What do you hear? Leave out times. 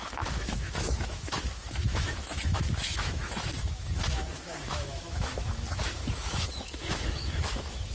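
Footsteps crunching on a sandy, gravelly trail at a walking pace, a string of short irregular scuffs and crunches.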